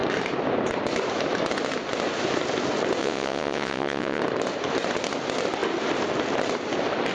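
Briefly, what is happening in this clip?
A dense, unbroken barrage of many fireworks and firecrackers going off at once, countless overlapping bangs and crackles merging into a steady din.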